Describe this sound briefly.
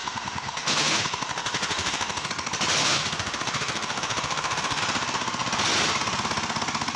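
Jiang Dong D33 horizontal single-cylinder diesel engine running with a fast, loud firing chatter.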